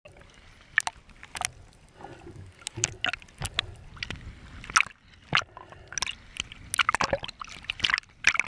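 Underwater sound heard through a diver's camera housing: a muffled wash of water with many irregular sharp clicks and crackles.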